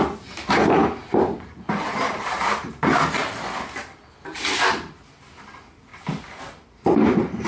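Leveling compound being scraped out of a plastic bucket with a trowel and tipped onto the floor: irregular scrapes and knocks, with the loudest knock near the end.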